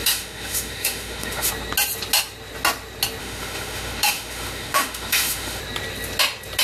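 Metal spatula clinking and scraping against a stainless skillet while stirring meat: irregular sharp clinks, a dozen or so, over a low steady background.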